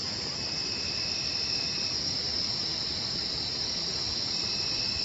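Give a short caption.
Steady high-pitched chorus of night insects.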